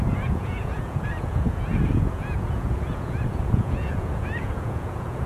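A flock of birds calling, many short calls that rise and fall, overlapping several times a second, over a steady low rumble.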